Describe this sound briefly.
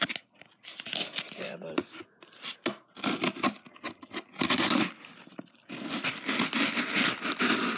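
A blade cutting and scraping at packing tape on a cardboard shipping box: irregular scratchy strokes broken by sharp clicks as the cardboard is worked open.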